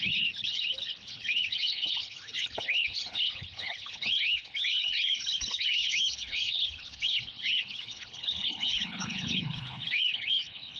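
A flock of budgerigars chattering in a crowded cage: many short chirps overlapping in a steady, busy chorus.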